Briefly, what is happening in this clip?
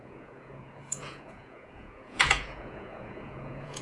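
A few sharp clicks from working a computer mouse and keyboard.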